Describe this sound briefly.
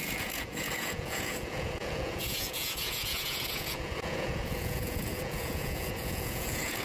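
Wood lathe spinning a wooden blank while a turning chisel cuts it, a steady scraping hiss of steel on wood that stops and starts as the tool is lifted.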